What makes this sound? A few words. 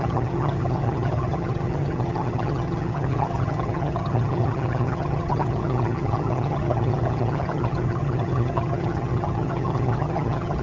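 water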